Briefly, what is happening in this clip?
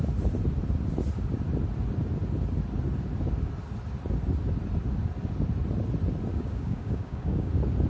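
Steady low rushing noise that wavers slightly in level.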